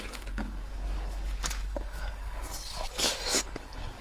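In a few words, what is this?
ice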